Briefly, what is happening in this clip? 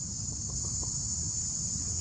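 Insect chorus: a steady, high-pitched shrill that never breaks.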